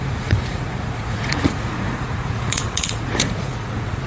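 Mostly quiet, with a few faint, sharp clicks as a metal hex bit socket on an extension is handled in the hand, a quick run of four or five of them about three seconds in.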